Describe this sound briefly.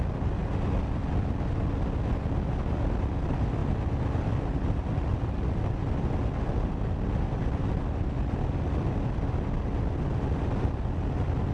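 Honda CBR500R's parallel-twin engine holding a steady high-speed motorway cruise, about 160–170 km/h, buried under heavy, unbroken wind rush on the rider's microphone. A faint steady engine tone sits under the noise.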